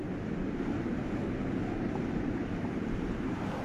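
Steady low rumble of room noise with a faint hiss and no voice.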